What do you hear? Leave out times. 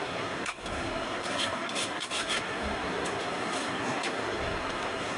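A Chinese cleaver splitting shell-on prawns lengthwise on a wooden chopping board: short scraping, crackling cuts through the shell and a few knocks of the blade on the board, in several brief clusters. Under it runs a steady mechanical hum.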